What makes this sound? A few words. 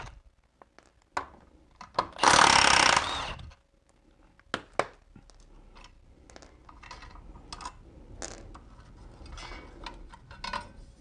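impact wrench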